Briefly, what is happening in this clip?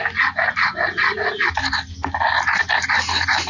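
Stone roller worked back and forth on a grooved stone grinding slab, crushing garlic cloves.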